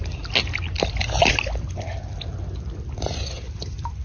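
Hands splashing and sloshing in a shallow muddy puddle while scooping up a goldfish, with two sharp splashes about half a second and one and a half seconds in.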